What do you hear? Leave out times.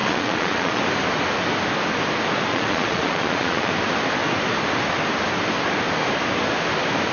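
Steady rush of water in a mountain river.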